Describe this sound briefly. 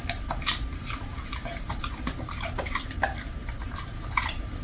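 A Jindo dog chewing an elephant fish treat.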